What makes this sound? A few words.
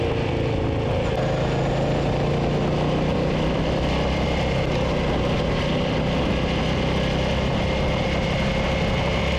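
motorcycle engine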